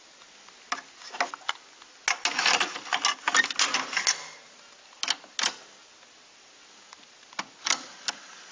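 Plastic clicks and clacks of a cassette being handled and seated in the tape well of a Fisher CD-4020 cassette deck, with a quick run of sharp clacks in the middle. Near the end come a few mechanical clicks as the deck's piano-key Play button is pushed down.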